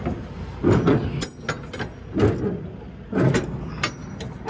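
Metal clanks and clicks of a shipping container's door handles and locking bars being worked open, with three heavier knocks, over a low steady rumble.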